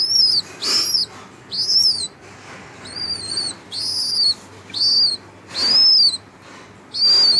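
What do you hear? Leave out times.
Nestling pigeon chirping without pause.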